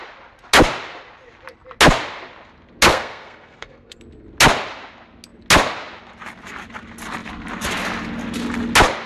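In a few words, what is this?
pistol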